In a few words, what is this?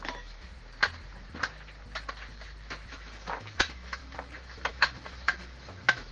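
hand tools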